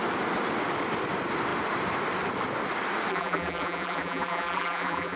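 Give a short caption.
Airbus A350-900 airliner with Rolls-Royce Trent XWB engines landing on a wet runway in heavy rain: a steady, loud rushing of jet engine noise and rain, holding level throughout.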